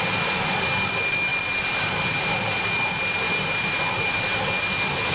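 NOAA 18 weather satellite APT signal received on a software-defined radio in narrow FM: a steady high tone buried in hiss. The satellite is only just above the horizon, so the signal is still noisy and not yet at full quieting.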